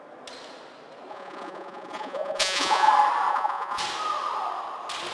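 Bamboo shinai cracking on each other and on armour in a kendo bout: a faint crack, then a run of sharp strikes from about two and a half seconds in. Loud, drawn-out kiai shouts from the fencers run over the strikes.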